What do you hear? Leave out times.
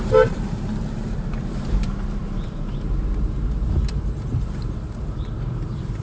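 Car cabin noise while driving: a steady low rumble of engine and road heard from inside the car.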